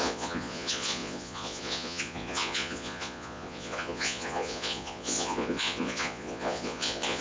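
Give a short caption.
Close-miked wet chewing and lip smacking of people eating chicken curry with rice by hand, with the squelch of fingers working rice into the gravy: a steady run of irregular short smacks and clicks.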